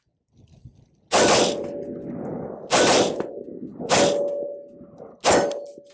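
Four semi-automatic shots from an AR-style rifle, fired singly about a second and a half apart, each followed by a steady metallic ring from a struck steel target.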